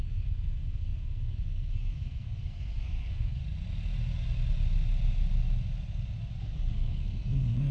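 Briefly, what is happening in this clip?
Kymco Like 125 scooter being ridden, heard from the rider's seat: a steady low rumble of the small engine and road and wind noise, rising and falling in pitch at times as the throttle changes, with other traffic around it.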